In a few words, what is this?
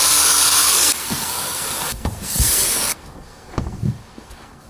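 spray gun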